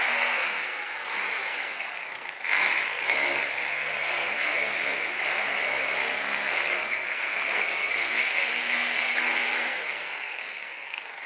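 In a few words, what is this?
power drill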